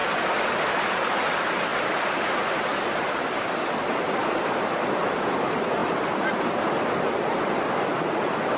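Steady rush of a fast-flowing river over white-water rapids.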